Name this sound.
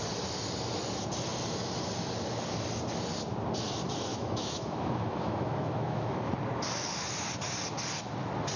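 spray gun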